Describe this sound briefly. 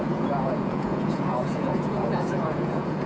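Jet airliner cabin noise while taxiing: a steady engine and airflow hum, with other passengers talking indistinctly.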